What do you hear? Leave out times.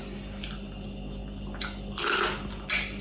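A person eating cooked blue crab picked with the fingers.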